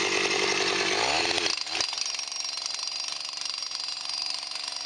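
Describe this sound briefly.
Petrol-powered jackhammer driving tent stakes into the ground.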